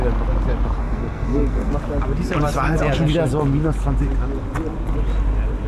Berlin: Vermessungspunkt Maybachufer / Bürknerstraße - Klangvermessung Kreuzkölln ::: 11.05.2013 ::: 02:52
Berlin, Germany, 11 May